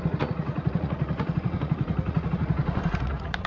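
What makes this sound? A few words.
engine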